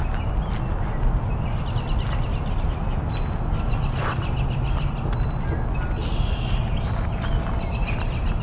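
Steady low rumble of riding noise on a moving motorcycle, with birds chirping again and again above it.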